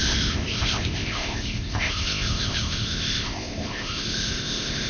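Hot jute-leaf curry in an aluminium pot giving off a steady sizzling hiss with fine crackle.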